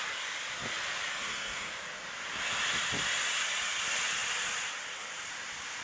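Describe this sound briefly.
Peppercorn A1 Pacific steam locomotive Tornado moving off slowly.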